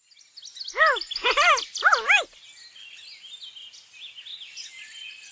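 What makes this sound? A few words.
birds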